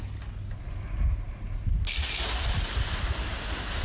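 Water from a hose spray nozzle hissing onto a wooden deck: it starts suddenly about two seconds in and then runs steadily.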